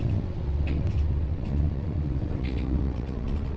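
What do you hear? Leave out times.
Cabin sound of a Kravtex-Kühne Credo Econell 12 bus: the engine idles steadily.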